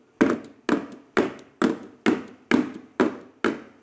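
A steel cake pan full of batter being tapped down on a hard surface again and again, about two taps a second, each knock ringing briefly. The tapping settles the batter and knocks out lumps and air before baking.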